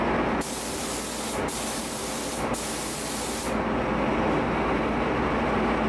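Gravity-feed paint spray gun spraying the third coat of red base coat onto a spray-out card: a loud air hiss in three passes of about a second each, separated by two brief breaks.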